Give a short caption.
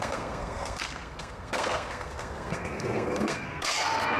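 Skateboard on concrete: urethane wheels rolling, broken by about ten sharp pops, board slaps and landings.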